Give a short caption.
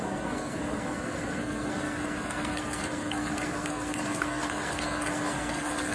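A steady mechanical hum over an even rushing noise.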